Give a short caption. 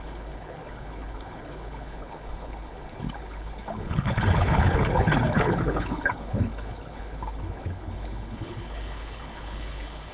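Underwater sound through a dive camera's housing: a steady, muffled low rumble.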